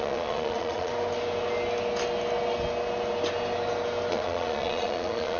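1933 Maytag electric wringer washer running with its wringer engaged: a steady hum from the electric motor and gearbox, with a few faint light clicks.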